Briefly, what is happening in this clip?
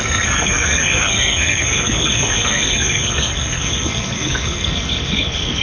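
Insects chirring in a steady, high-pitched chorus, with a faint low background rumble underneath.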